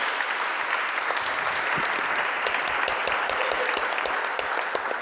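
Audience applauding: steady dense clapping with a few sharper individual claps standing out, dying away near the end.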